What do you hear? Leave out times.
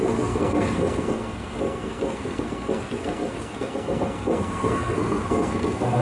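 Two dancers' bodies scuffing, sliding and knocking on a dance floor.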